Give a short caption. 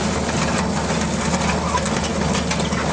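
Simex CB rotor crusher bucket on a compact track loader crushing demolition rubble: the loader's engine runs steadily under load over a constant clatter of broken stone and concrete in the bucket.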